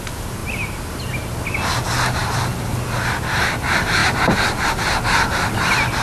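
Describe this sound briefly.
Cloth rubbing plastic restorer into a car's black plastic bumper trim in quick, repeated strokes, faint.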